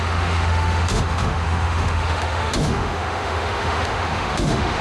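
Steel cab door of a 1954 Ford F100 pickup being shut, with three sharp knocks spaced about a second and a half apart over a steady low rumble.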